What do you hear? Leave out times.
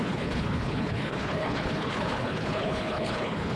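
Bergmann RPM 7700 Mobil-Jumbo roll-packer's machinery running steadily.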